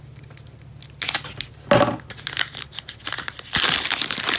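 Foil wrappers of trading-card hobby packs crinkling as the packs are handled. It is quiet for about the first second, then come a few sharp crackles, and the last second is dense crinkling.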